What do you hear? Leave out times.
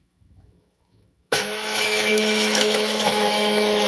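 Hand-held immersion blender running in a plastic beaker, chopping basil leaves and nuts.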